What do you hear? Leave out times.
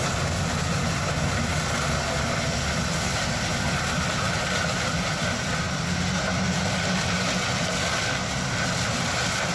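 187 hp Yanmar HS2000 sugarcane harvester running steadily under load as it cuts and chops standing cane, mixed with the engine of the cane truck driving alongside: a steady low engine drone over a wide mechanical rush.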